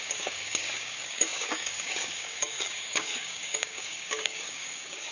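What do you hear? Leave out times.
Chopped onions and green chillies sizzling steadily in hot oil in a metal kadai.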